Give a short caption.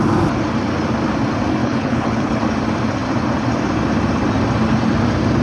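A vehicle engine idling steadily.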